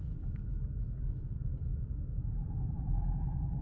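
Steady low rumble of an E5 Series Shinkansen running at speed, heard inside the passenger car. A steady higher-pitched tone joins about two and a half seconds in.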